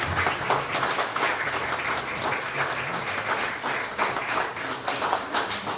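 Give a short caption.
Audience applauding; the applause thins out and dies away, ending in a few separate claps.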